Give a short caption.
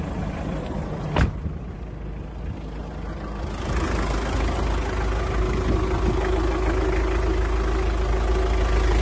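Hyundai Terracan's 2.5-litre turbo-diesel engine idling steadily.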